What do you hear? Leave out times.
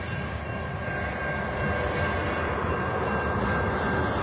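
Freight cars of a Canadian National mixed freight train rolling past at a grade crossing.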